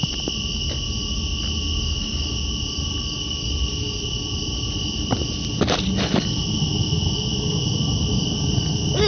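A steady, high-pitched chorus of night insects over a low rumble. A little past the middle there are two sharp clicks, and near the end a quick falling squeal, after which the insect chorus cuts off suddenly.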